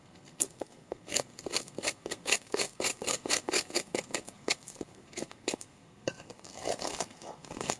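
Knife blade scraping the burnt flour crust off a campfire-baked corn flour loaf: a quick run of rasping strokes, about five a second, then a few slower ones. Near the end, a short crackle as the loaf is broken open by hand.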